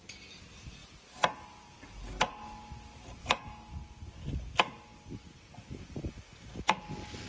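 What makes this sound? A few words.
cookware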